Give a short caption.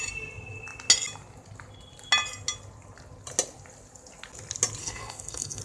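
Metal slotted spoon knocking and scraping against a bowl as chopped eggplant is tipped into a frying pan, with a few sharp knocks and a short ringing scrape.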